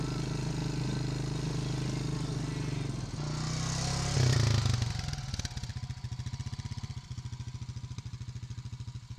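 ATV engine running under way, then, after a louder noisy stretch about four and a half seconds in, idling with an even low pulsing beat of several pulses a second.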